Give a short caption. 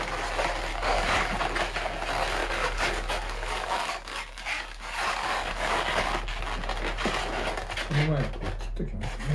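Modelling balloons rubbing and squeaking against each other and against hands as they are twisted and pressed into shape.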